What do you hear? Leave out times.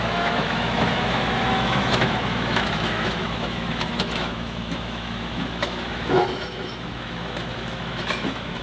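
A Kubota U35 mini excavator and a John Deere compact tractor running at work together, their diesel engines making a steady drone.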